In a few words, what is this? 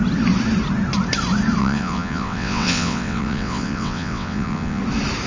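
siren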